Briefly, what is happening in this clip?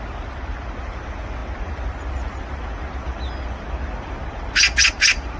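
Eurasian magpie giving a short harsh chatter.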